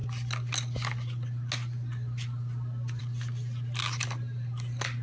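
A steady low hum, with a few sharp clicks and scrapes of colored pencils and paper being handled on a coloring book.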